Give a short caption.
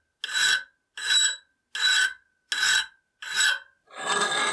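A hand file pushed across the steel shaft of an old chisel clamped in a vise.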